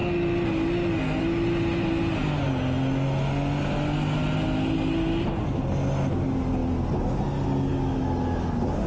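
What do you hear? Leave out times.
Turbocharged 650 hp BMW M3 drift car's engine, heard from inside the cabin, revving up and down over and over through gear changes.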